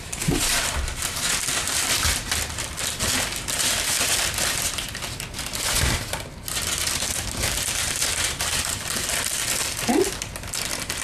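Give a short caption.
Thin plastic packaging crinkling and rustling as a strip of small bags of diamond-painting drills is handled and laid down.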